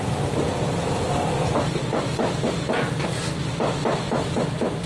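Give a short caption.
Gloved hands tossing and mixing a pile of shredded cabbage, onion and carrot in a plastic basket, giving runs of quick rustling clicks and knocks, over a steady kitchen machine hum.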